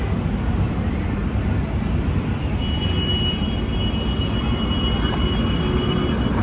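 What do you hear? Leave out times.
Steady low rumble of a CRRC Changchun low-floor light-rail tram standing at the platform.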